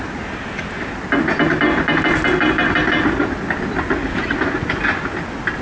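Rapid metallic clicking and rattling from canal lock gear being worked, starting about a second in, loudest for a couple of seconds, then thinning out into scattered clicks.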